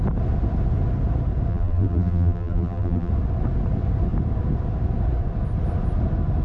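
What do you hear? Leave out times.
Wind rushing over the microphone of a camera on a bicycle during a fast downhill descent, loud and steady, with a faint steady hum underneath.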